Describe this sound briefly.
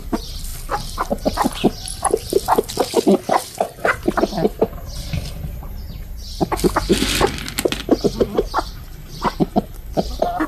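A flock of domestic chickens, a rooster among hens, clucking in short, quick calls.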